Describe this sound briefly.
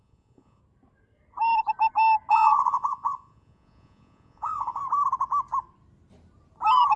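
Zebra dove (perkutut) cooing.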